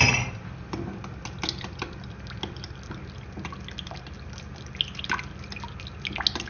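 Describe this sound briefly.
An egg-and-oil sauce being beaten in a bowl with a kitchen utensil: many light clicks of the utensil against the bowl and wet liquid sounds.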